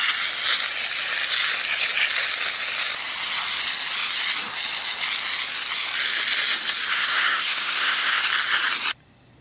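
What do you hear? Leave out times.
Hose jet of water spraying onto a soil-covered cast-aluminium anthill.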